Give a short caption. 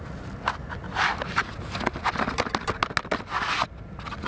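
Light clicks, taps and scraping from a cardboard box of match-headed firelighters being handled and slid open by hand.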